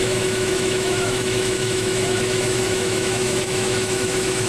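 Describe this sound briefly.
Garlic and red bell pepper pieces frying in hot oil in a wok, a steady sizzle, over a constant loud machine hum.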